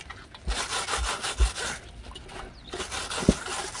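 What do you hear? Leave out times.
A plastic bag rubbing and crinkling in repeated bursts as it is wiped and dabbed over a stack of thin tandoori flatbreads, spreading a yellow glaze, with a few soft knocks.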